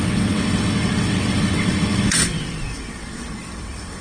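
A K40 laser cutter running with a steady electrical hum, then one sharp switch click about two seconds in as the machine is powered off. After the click the hum dies away and a faint falling whine trails off as its fans spin down.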